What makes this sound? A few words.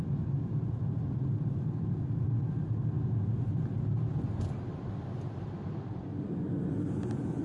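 car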